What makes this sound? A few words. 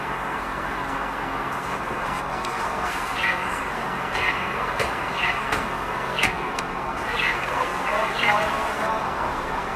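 ambience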